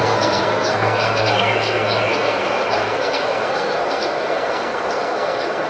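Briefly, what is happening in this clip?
Rushing river water, a steady dense wash, overlaid with sustained low drone tones and a scatter of short high chirps.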